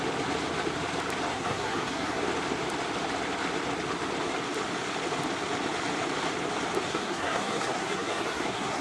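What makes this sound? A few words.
creek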